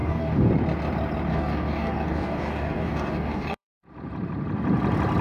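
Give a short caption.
Bizon Z056 Super combine harvester's six-cylinder diesel engine running steadily, just after its first start of the season.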